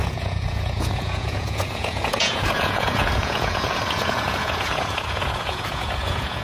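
Small homemade toy car of soda cans and cardboard rolling over rough, gritty concrete: a steady crackle of its metal-capped wheels on grit, with one sharper knock about a third of the way in.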